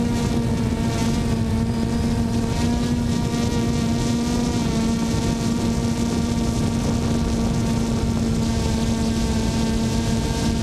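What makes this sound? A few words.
drone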